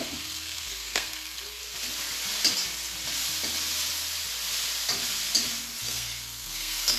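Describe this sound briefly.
Goat meat sizzling as it fries in a wok, stirred with a long metal spoon that scrapes and clicks against the pan now and then. The hiss swells and eases as the meat is turned.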